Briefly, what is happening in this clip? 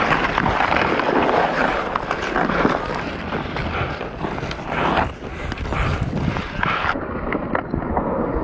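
Ice hockey skate blades scraping and carving on snowy pond ice during play, with frequent sharp clacks of hockey sticks on the puck and on each other.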